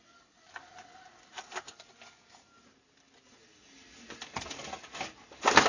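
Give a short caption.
Small tools and parts being handled on a workbench.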